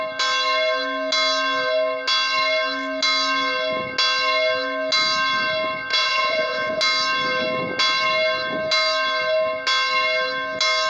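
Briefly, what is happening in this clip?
A single swinging bronze church bell rung for Mass.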